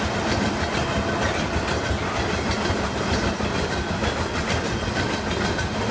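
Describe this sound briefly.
Loaded ore train passing close by.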